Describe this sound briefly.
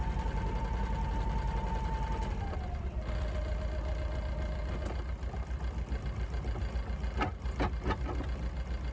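A sailboat's small inboard auxiliary engine idling with a steady low throb while the boat is steered in to dock.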